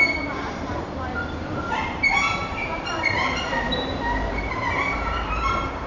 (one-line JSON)
{"title": "Lindower Str., Berlin, Deutschland - The Escalator Acts Up/Die Rolltreppe spielt auf", "date": "2018-09-03 13:02:00", "description": "S-Bahn station Berlin Wedding. At noon. Many people come out of the subway, drive up the escalator in a glass-roofed room to the S-Bahn, others go down the steps next to it to the subway. In between is the busy Müllerstraße. All the sounds come from this escalator. I walk around and take the stairs. Most people react unmoved to the sounds as if it were everyday life in Berlin. Three hours later, the escalator is noiselessly rhythmic again.\nS-Bahn Station Berlin Wedding. Mittags. Viele Leute kommen aus der U-Bahn, fahren die Rolltreppe in einem glasüberdachten Raum zur S-Bahn hoch, andere gehen die Stufen daneben zur U-Bahn runter. Dazwischen die vielbefahrene Müllerstraße. Die Geräusche kommen alle nur von dieser einen Rolltreppe. Ich umlaufe und befahre die Treppe. Die meisten Menschen reagieren unbewegt auf die Geräuschkulisse, als sei das Alltag in Berlin. Drei Stunden später ist die Treppe wieder geräuschlos rhythmisch.", "latitude": "52.54", "longitude": "13.37", "altitude": "38", "timezone": "GMT+1"}